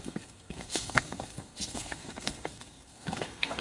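Handling noise from a camera being lowered and repositioned: scattered light clicks and knocks at irregular spacing, one sharper knock about a second in and a quick cluster of clicks near the end.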